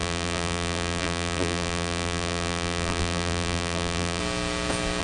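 Steady electrical mains hum, a constant buzz with many evenly spaced overtones.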